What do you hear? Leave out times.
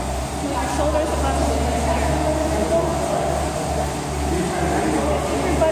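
Gym background of indistinct voices.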